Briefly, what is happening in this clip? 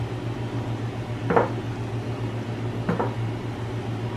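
Three soft taps against a bowl as cucumber slices are set into it, the first the loudest, over a steady low hum.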